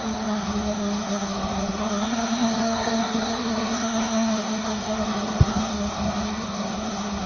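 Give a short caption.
Quadcopter's brushless motors and propellers humming steadily during an automatic return-to-home landing.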